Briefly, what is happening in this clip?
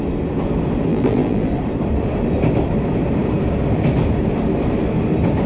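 Noto Railway NT200 diesel railcar running along the line, heard on board: a steady diesel engine drone over rolling wheel noise, with scattered clicks as the wheels cross rail joints.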